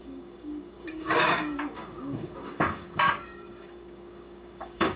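Metal pots and pans clattering and clanking as they are rummaged through and one is pulled out of a lower kitchen cabinet. A loud clatter comes about one and a half seconds in, two sharp clanks follow, and a quick run of knocks comes near the end.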